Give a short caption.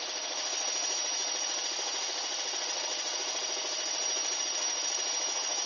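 Hotpoint Aquarius Extra washing machine spinning at high speed: a steady high whine over a rushing drone.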